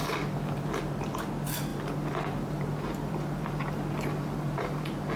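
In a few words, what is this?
crunching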